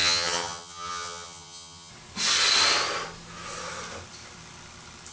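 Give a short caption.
A man's forceful exhales while doing wide-grip overhand chin-ups.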